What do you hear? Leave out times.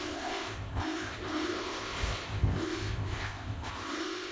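Car engines revving and accelerating, their pitch climbing and falling several times.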